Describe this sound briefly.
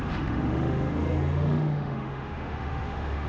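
Vehicle engines and road traffic running steadily.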